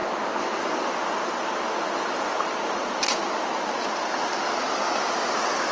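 Steady rushing noise of city street traffic. A single sharp click stands out about three seconds in.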